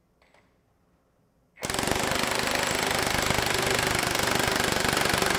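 Milwaukee 2868-20 1-inch cordless impact wrench hammering continuously under load on a torque dyno, driving through a 1-inch to 1/2-inch step-down adapter; the rapid blows start abruptly about two seconds in. Through the adapter the run reaches about 587 ft-lbs, roughly a third less than the bare gun.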